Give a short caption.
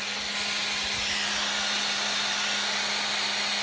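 Handheld hair dryer running steadily, blowing wet acrylic paint across a canvas: an even rush of air over a steady low motor hum and a faint high whine.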